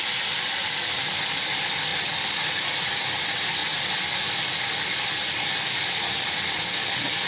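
Chunks of raw meat sizzling in hot oil in a large aluminium pot as they are seared, a loud, steady hiss that starts suddenly as the meat goes in.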